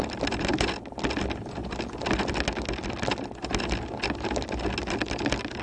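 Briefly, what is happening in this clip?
Tramper electric off-road mobility scooter driving over a rough chalk track: a steady motor drive under constant crunching of the tyres and rattling of the frame, with many small clicks and knocks.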